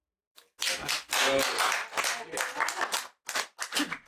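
Audience clapping at the end of a talk, starting about half a second in and running on in dense, quick claps.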